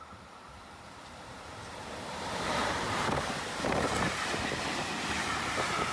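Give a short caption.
Freight train of covered wagons passing close by at speed.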